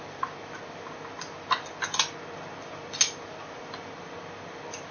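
A few faint, sharp clicks and taps from small plastic and metal parts handled inside an opened Fujitsu Siemens LifeBook E8010 laptop. There is a cluster of clicks around two seconds in, and the loudest comes a little after three seconds.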